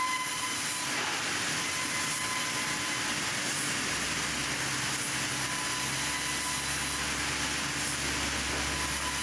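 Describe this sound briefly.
Multi-blade rip saw in a sawmill running as wood slabs are fed through it: a steady, dense hissing machine noise with a whine that comes and goes.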